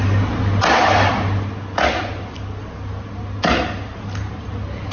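Meat cleaver chopping through pig's trotters on a wooden chopping board: four heavy blows, a second or more apart, the first the loudest.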